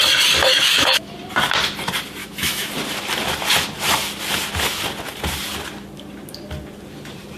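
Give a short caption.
Whetstone and workbench handling noises.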